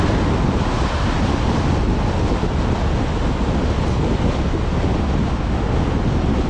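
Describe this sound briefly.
Steady wind noise buffeting the microphone of a camera on a moving vehicle, a deep, even rush with the road noise of driving mixed in beneath it.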